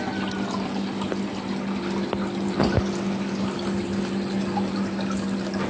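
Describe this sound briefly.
Water from the koi pond's filter outlet falling and splashing steadily into the pond, with a steady low hum underneath.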